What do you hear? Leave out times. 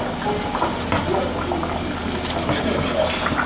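Kitchen knife slicing a rolled omelette on a wooden cutting board.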